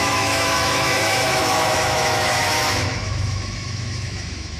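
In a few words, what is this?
freight train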